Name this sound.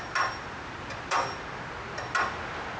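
clock movement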